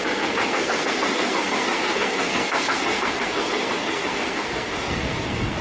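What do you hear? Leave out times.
A train passing on the track.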